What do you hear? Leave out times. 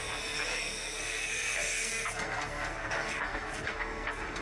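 JCB 3CX backhoe loader's diesel engine running steadily, heard from inside the cab, while the backhoe digs, with the bucket scraping and knocking against soil and stones.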